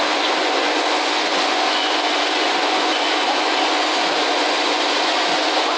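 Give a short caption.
Large milling machine face-milling a steel plate with its swivel head: a steady machining noise with a constant hum running through it.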